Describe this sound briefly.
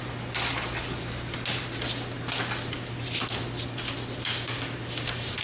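Large paper template rustling and crinkling as it is handled and pressed by hand against a car's body panel, in a string of short, irregular crinkles.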